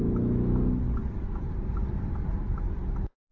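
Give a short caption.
Lamborghini Urus twin-turbo V8 accelerating hard, heard from inside the cabin.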